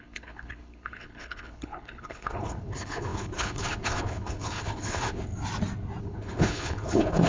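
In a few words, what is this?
foam handling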